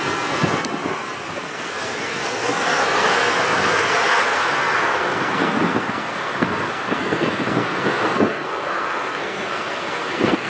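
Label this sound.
jet engine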